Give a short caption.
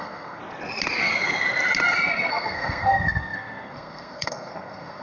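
Computer mouse clicking: four single sharp clicks at uneven intervals against near silence.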